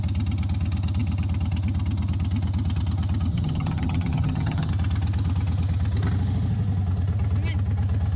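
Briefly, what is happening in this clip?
Motorcycle engine idling steadily, with an even low pulse throughout.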